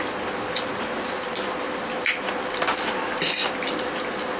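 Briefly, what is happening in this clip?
Metal forks clinking and scraping on stainless steel plates as two people eat noodles: scattered light clicks with a few louder scrapes, over a faint steady hum.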